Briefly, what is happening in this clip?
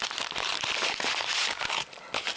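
A white mailing envelope being handled and worked open by hand close to the microphone: a run of loud crinkling and rustling, broken by a few short pauses.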